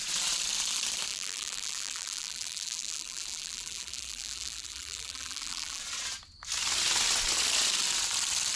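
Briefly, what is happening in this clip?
Micro RC ornithopter toy bird in flight: its tiny geared motor and flapping wings make a rapid buzzing clatter that swells and fades as it flies nearer and farther.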